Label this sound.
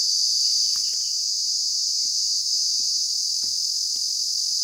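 insects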